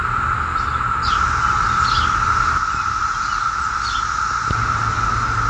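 Chorus of many male periodical cicadas calling together: a steady, unbroken, high drone.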